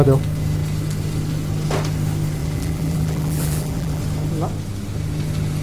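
Tandoori lamb chops sizzling steadily on a hot cast-iron sizzler plate over a gas flame, the ghee just drizzled over them spitting on the hot iron.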